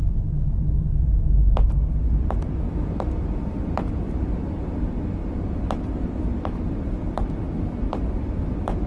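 Footsteps: sharp, evenly spaced steps a little under a second apart, four and then, after a pause of about two seconds, five more, over a low steady hum.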